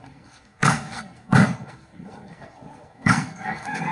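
A volleyball being struck by players' hands during a rally: three sharp slaps, one about a second in, another half a second later, and a third near the end.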